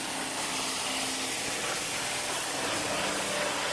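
CNC plasma cutter cutting sheet metal: a steady, even hiss with faint humming tones underneath.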